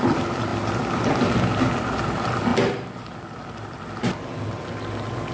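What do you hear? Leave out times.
Oil sizzling in a frying pan with some scraping as fried fish is lifted out.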